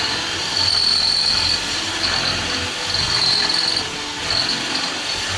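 Angle grinder cutting through the metal frame of a jackknife sofa: a steady high whine over a grinding hiss that swells and eases as the cut loads, then stops suddenly near the end.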